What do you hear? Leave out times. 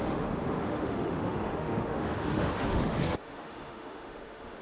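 Rushing river water with wind buffeting the camera microphone as a packraft runs a shallow rocky rapid.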